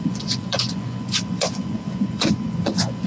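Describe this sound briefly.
A stack of baseball trading cards being flipped through by hand, card after card slid off the stack: irregular light clicks and brushing.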